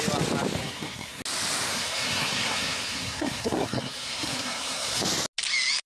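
Small waves washing up a sandy beach, with wind blowing on the microphone. A voice is heard briefly at the start and again about halfway through.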